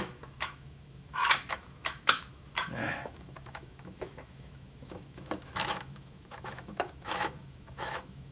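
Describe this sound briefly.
Plastic clicks and knocks from handling a small battery/adapter-powered mini sewing machine.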